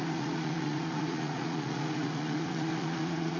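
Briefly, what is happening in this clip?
Suzuki Samurai's engine held at high revs as the 4x4 claws through deep, sticky swamp mud.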